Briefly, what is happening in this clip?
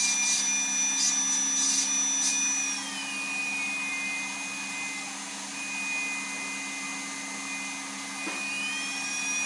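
Dental laboratory handpiece whining at high speed as its bur works texture into the surface of a tooth, with scratchy bursts each time the bur bites into the surface.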